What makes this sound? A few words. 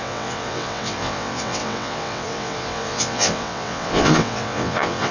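metal hinge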